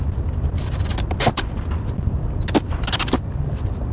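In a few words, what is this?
cordless drill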